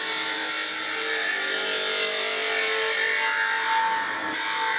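SGA-2550AH surface grinder's abrasive wheel grinding a metal workpiece under automatic table feed: a steady loud hiss over the wheel motor's whine. About four seconds in the grinding hiss drops away briefly as the wheel runs off the work, then cuts back in sharply.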